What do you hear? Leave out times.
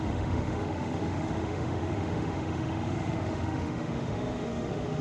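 Diesel engine of a self-propelled vertical feed mixer wagon running steadily under load while it cuts silage from the clamp.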